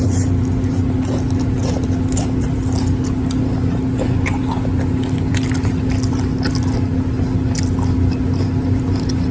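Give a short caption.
Close-up biting and chewing of a crunchy hard-shell taco.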